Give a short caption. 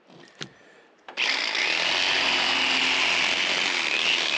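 Electric fillet knife running as fish are filleted.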